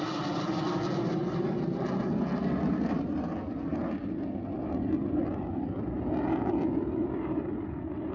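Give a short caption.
Twin jet engines of an F-15 fighter flying past.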